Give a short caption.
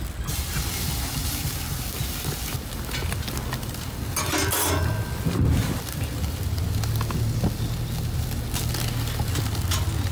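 Meat sizzling on a stainless grill grate over a pipe-style wood gas stove, a steady faint hiss with scattered small pops.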